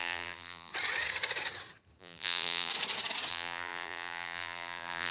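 Toy RC rock-crawler car driving over a dirt track: its small electric motor and gearbox whirring, with the tyres crunching and rattling on the rough ground. A dense, steady hiss of fine ticks, broken by a short gap about one and a half seconds in.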